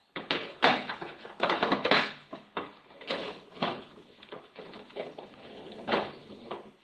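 Plastic body of an electric lawn mower being handled and shifted about on a tiled floor: a series of irregular knocks, clatters and scrapes.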